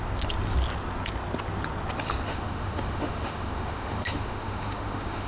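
Close-miked chewing of a mouthful of rice eaten by hand, with many small wet mouth clicks.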